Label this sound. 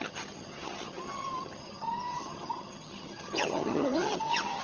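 bird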